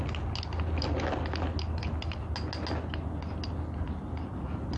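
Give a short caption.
Metal spoon stirring a thick shrimp-paste mixture in a small cup, scraping and clicking against the cup's sides in quick, irregular taps.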